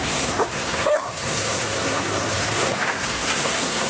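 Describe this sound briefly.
Spotted hyenas and African wild dogs giving short, high yelps and squeals, a few scattered rising calls over a steady background noise.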